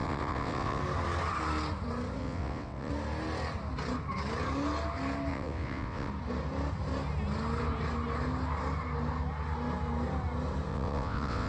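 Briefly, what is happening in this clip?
A car doing a burnout: its engine held at high revs, the pitch rising and falling over and over, over the continuous screech of spinning tyres.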